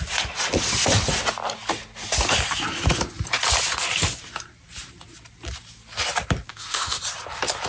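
Sheets of patterned scrapbook cardstock rustling and sliding over one another as a stack is handled and fanned out on a cutting mat, with light taps of paper and hands. It goes quieter for a moment about four and a half seconds in.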